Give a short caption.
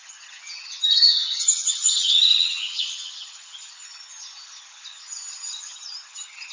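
Birdsong.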